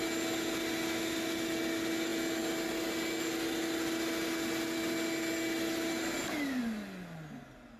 Sound effects > Other mechanisms, engines, machines
MACHMisc-Samsung Galaxy Smartphone, CU Shopvac, Turn On, Run, Off Nicholas Judy TDC
A shopvac turning on, running and turning off.